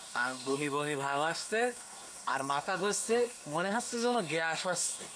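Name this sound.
speech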